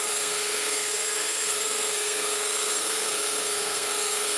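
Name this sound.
CNC router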